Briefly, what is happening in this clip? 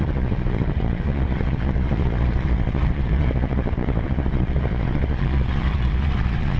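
P-51D Mustang's Packard Merlin V-12 engine running steadily at power.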